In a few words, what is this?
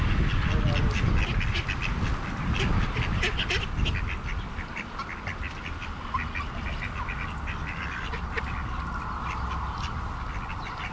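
duck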